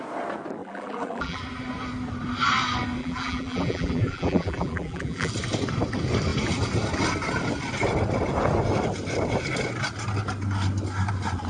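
Rally car engines running hard at high revs, with wind buffeting the microphone. The sound drops out abruptly for a moment near the end.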